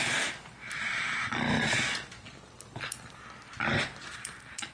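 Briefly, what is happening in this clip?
Sow and nursing piglets grunting.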